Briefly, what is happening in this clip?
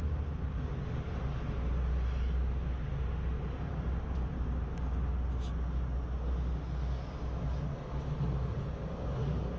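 Steady low rumble inside a gondola cable-car cabin as it travels up along its cable.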